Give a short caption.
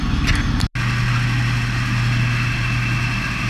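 Fish elevator running over a raceway with water rushing and splashing, a broad steady rumble.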